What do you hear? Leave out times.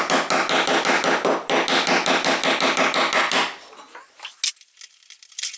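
Narrow bench chisel paring a mitre in hard bamboo flooring, taking a little off at a time.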